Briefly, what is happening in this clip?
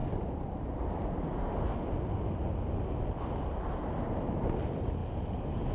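Airflow rushing over an action-camera microphone in paraglider flight: loud, steady, low wind noise.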